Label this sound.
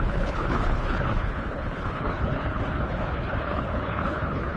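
rushing noise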